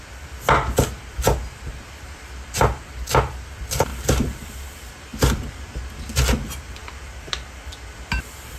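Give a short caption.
A chef's knife cutting potatoes and radish on a wooden cutting board.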